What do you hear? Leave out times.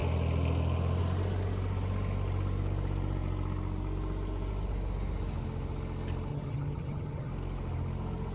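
Diesel engines running steadily, from a Doosan DX19 mini excavator and an Iveco Daily truck working close by.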